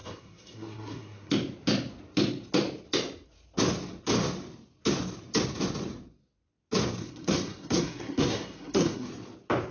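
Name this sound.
hammer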